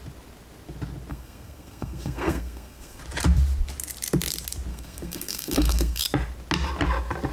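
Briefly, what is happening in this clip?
Close handling noises of hand embroidery: a few sharp snips of small embroidery scissors, rustling of cotton fabric, and irregular clicks, clacks and dull knocks as a plastic embroidery hoop and the cloth are handled on a wooden table.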